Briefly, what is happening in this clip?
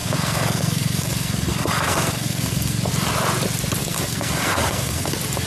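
Wet squelching and sticky clicks of a bare hand mixing pieces of snakehead murrel fish into a thick ground-chili masala paste, in repeated soft swells over a steady low hum.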